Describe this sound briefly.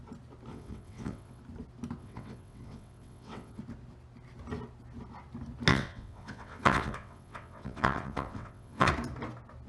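Hand tools and small metal parts of a beetleweight combat robot clicking and clinking on a workbench during disassembly.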